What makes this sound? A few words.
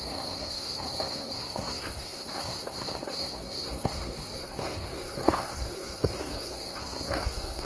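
insects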